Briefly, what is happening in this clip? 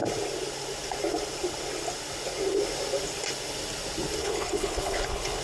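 Muffled underwater pool sound picked up by a submerged camera: a steady faint hiss with scattered sharp clicks and a few soft knocks.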